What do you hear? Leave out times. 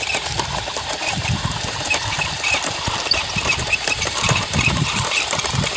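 Radio-controlled model tracked loader's electric drive motors and gearboxes whirring as it crawls over dirt.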